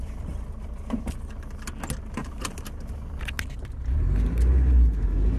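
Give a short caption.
Land Rover Discovery 200Tdi's 2.5-litre four-cylinder turbodiesel idling with a steady low hum, while car doors slam shut.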